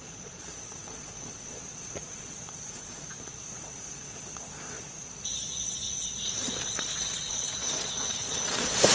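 Night insects chirring in a steady high drone. About five seconds in it grows louder and a second, lower-pitched insect band joins. Near the end comes a short loud rush of noise that cuts off suddenly.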